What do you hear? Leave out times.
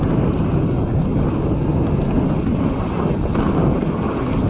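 Wind rushing over the camera microphone and a mountain bike's tyres rolling over dry dirt and gravel at speed.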